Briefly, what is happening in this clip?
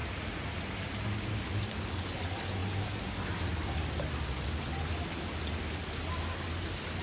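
Steady hiss of falling or splashing water.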